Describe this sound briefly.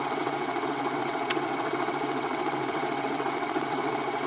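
Cine film projector running: a steady mechanical whirr and chatter from the film transport that goes on unchanged.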